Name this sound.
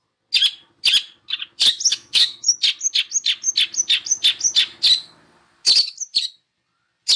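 songbird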